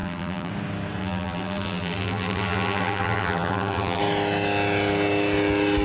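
Propeller engine of a Backyard Flyer single-seat ultralight aircraft droning steadily in flight, growing louder as the plane comes closer.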